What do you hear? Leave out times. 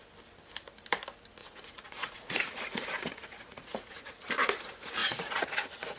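A cardboard retail box being opened by hand.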